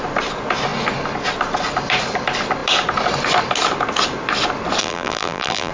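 Handling noise from the front end of a Little Moon ARP9 gel ball blaster: many small, irregular clicks and rubs as fingers grip and turn the nylon handguard and flash hider.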